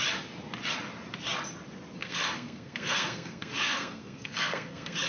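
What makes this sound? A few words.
rubbing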